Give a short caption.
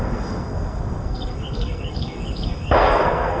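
Shotgun shots during a deer drive, about eight of them at irregular intervals.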